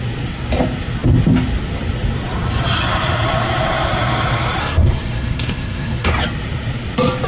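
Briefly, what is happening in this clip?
Kitchen work: scattered knocks and clinks of dishes and utensils.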